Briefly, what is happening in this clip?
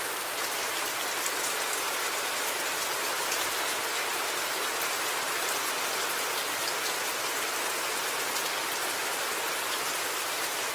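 Steady rain falling: an even hiss with faint scattered drop ticks, unchanging in level.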